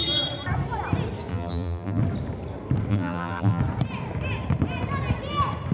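Basketball bouncing on a hard indoor court, a run of sharp bounces about half a second apart in the second half, with voices around it.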